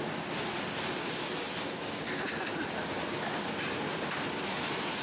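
Steady, loud noisy rumble of a fishing boat under way in rough seas, with scattered sharp rattles and clanks from the vessel.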